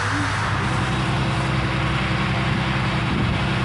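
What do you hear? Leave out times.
John Deere 8000-series tractor's six-cylinder diesel engine running at a steady, even drone under load while pulling a wide cultivator through the soil.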